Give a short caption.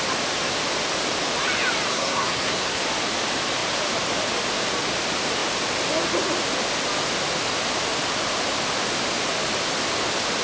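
Steady, even rush of a shallow rocky river flowing fast over stones, with the spray of the waterfall just upstream.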